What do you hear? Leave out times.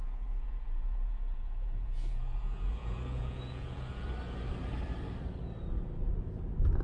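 Car driving in city traffic.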